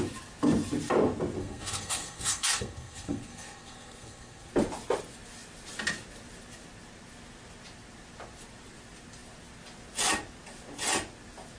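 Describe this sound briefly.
Pieces of 2x4 lumber and a small plastic square being handled on a wooden workbench: scattered knocks and scrapes of wood on wood.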